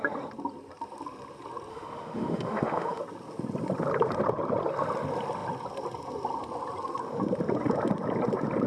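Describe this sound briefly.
Scuba diver's regulator breathing heard underwater.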